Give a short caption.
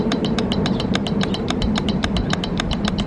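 Drumsticks striking a rubber practice pad in an even, steady stream of fast strokes, stroke-technique practice at 110 bpm.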